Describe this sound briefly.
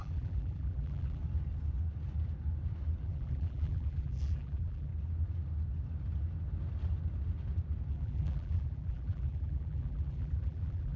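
Airliner cabin noise heard from a window seat while the plane rolls on the ground: a steady, loud low rumble of the engines and wheels.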